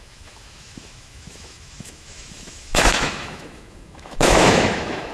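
Ground firework with a fuse hissing faintly after being lit, then going off with two loud bangs about a second and a half apart, each trailing off in a fading hiss.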